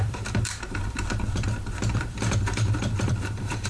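Small screwdriver backing a screw out of a plastic toy casing: a run of light, irregular clicks and scrapes of metal on plastic.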